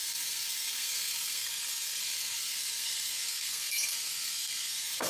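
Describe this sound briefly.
Chopped carrot, celery and capsicum sizzling in melted butter in a stainless steel pot, a steady hiss.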